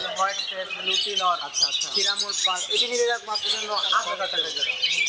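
A crowd of caged budgerigars and cockatiels chattering and squawking without a break, many short high calls overlapping.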